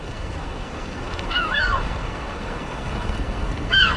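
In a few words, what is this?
seabird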